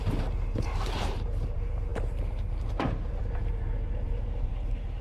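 Pickup truck engine idling with a steady low rumble, with a few short knocks and one sharp knock about three seconds in.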